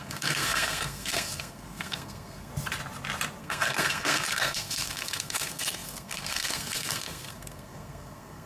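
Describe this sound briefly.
Plastic packaging of a DIY gummy-candy kit crinkling and rustling as it is handled and opened.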